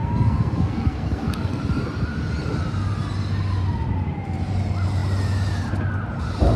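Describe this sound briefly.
An emergency vehicle siren wailing.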